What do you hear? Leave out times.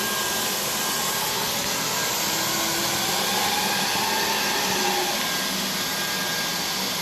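Neato Botvac robot vacuum running, a steady whir of suction motor and brushes as it leaves its dock and drives across carpet.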